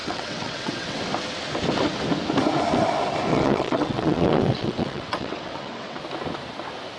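Outdoor traffic noise with wind on the microphone; a vehicle's sound swells about two and a half to four and a half seconds in, then fades.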